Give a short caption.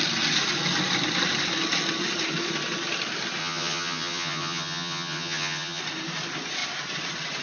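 Lego Power Functions train motor running with a steady whir as the modified Lego ghost train 9467 rolls along plastic track.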